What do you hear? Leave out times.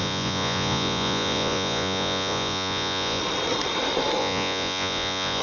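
Märklin model train running along the track, heard from on board a wagon coupled to a V60 diesel locomotive model: a steady rolling rattle of wheels on rail with a steady high whine over it.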